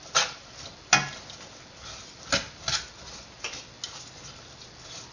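Metal spoon clinking against the side of a copper saucepan while stirring candied peels in sugar syrup: a handful of irregular sharp taps, the loudest in the first half.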